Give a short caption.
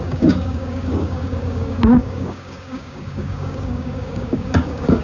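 Honey bees buzzing over an open hive, a steady hum.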